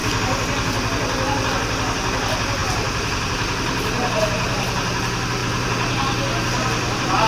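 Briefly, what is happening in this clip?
Knife scraping the scales off a large carp in repeated strokes on a wooden chopping block. Under it runs a steady mechanical hum, like a motor or engine running.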